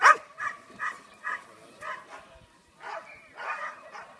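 A dog barking in short repeated barks: one loud bark just after the start, then several fainter barks about every half second that die down after a couple of seconds.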